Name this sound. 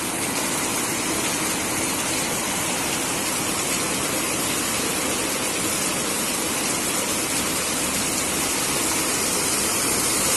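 rain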